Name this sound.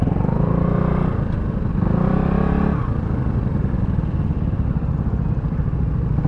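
motorcycle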